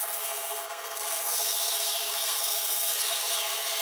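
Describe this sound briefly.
Abrasive cloth rubbing on a turned metal part spinning in an Atlas 10" lathe's chuck.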